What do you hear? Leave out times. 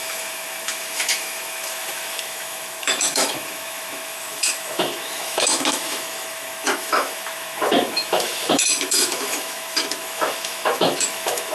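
Irregular metal clinks, knocks and scrapes of steel lathe chucks being handled, and of a 5C collet chuck being fitted to the lathe spindle and tightened with a bar.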